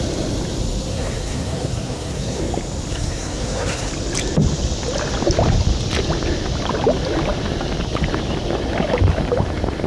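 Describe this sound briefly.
Kayak on calm water.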